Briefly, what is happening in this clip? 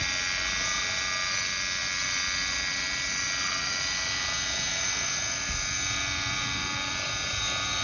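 Brass HOn3 model GE 50-ton diesel locomotive running along the track, its replacement can motor, universal joints and heavily reduced gearing giving a steady whine with several high, even tones.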